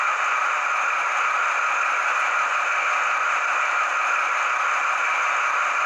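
Sound decoders of two H0-scale V90 (DB class 290) diesel model locomotives, an ESU LokSound 4.0 and a Trix mfx, playing their diesel engine sounds at the same time through small onboard speakers: a steady engine drone.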